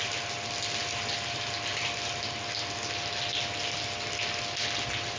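Crab thoran of grated coconut and crab meat sizzling in a steel pan on the stove: a steady frying hiss with scattered small pops, over a faint steady hum.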